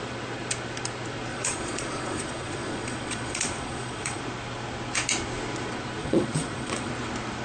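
Sparse, faint clicks and taps of a small screwdriver on the terminal screws of a plastic push-button contact block as wires are connected, with a sharp double click a little past five seconds and a duller knock about a second later.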